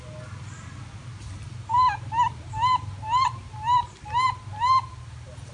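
A series of seven short, arched animal calls at an even pace of about two a second, starting about one and a half seconds in.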